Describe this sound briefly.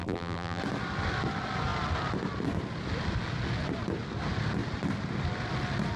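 Aerial fireworks display.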